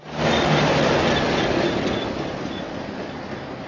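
An old pickup truck driving on a road, its engine running and its loaded bed rattling, the sound easing off steadily as the truck pulls away.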